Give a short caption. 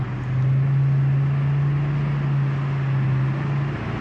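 The engine of a large old Clark forklift running steadily under load as it carries a truck's rollback bed.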